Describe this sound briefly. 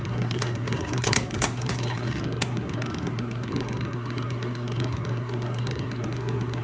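Argus 500 Electromatic slide projector running, with a steady motor hum.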